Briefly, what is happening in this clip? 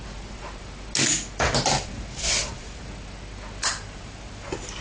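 Mini toothpick gun firing a toothpick into a wax candle.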